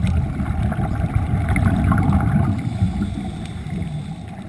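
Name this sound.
underwater water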